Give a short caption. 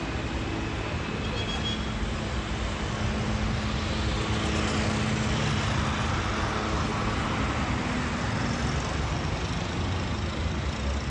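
Drone of a Cessna U206 Stationair's six-cylinder piston engine and propeller flying overhead, its pitch drifting slowly, blended with steady street traffic noise.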